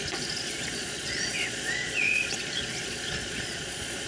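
Small garden birds chirping and twittering in short swooping calls, with a sharp click just after the start and a fainter one soon after.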